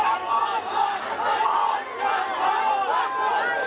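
Concert crowd cheering and shouting, many voices overlapping at a steady, loud level.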